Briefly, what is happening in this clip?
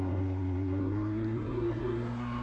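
Dual-sport motorcycle's single-cylinder four-stroke engine heard from the rider's seat on the move.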